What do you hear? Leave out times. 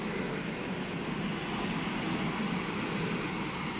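TEP70BS diesel locomotive and its passenger coaches running in alongside the platform, the noise of engine and wheels on rails swelling as they pass.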